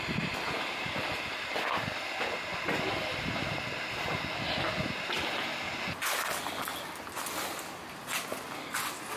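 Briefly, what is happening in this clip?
Footsteps of a person walking along a dirt trail.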